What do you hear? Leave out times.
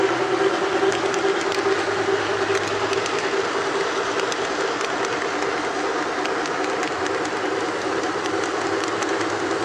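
Model train passenger cars rolling past on the layout track: a steady rolling hum from the wheels, with frequent light clicks as they cross rail joints.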